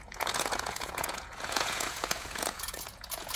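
Plastic bag of bird seed crinkling and rustling as it is handled, a continuous run of small crackles.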